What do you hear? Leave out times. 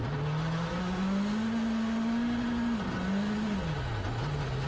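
Hyundai i20 N Rally1 Hybrid rally car's 1.6-litre turbocharged four-cylinder engine heard from inside the cockpit, driven flat out: the engine note climbs and drops again and again as the driver accelerates, shifts and lifts.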